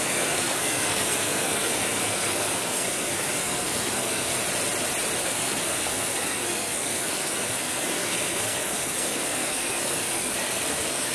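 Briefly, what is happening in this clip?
Heavy rain pouring down steadily.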